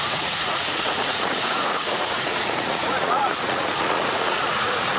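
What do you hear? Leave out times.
F-16 fighter jet's engine roaring at full takeoff power in afterburner during its takeoff roll. The roar is loud and continuous, with a sweeping, phasing rise and fall in pitch as the jet passes and climbs away.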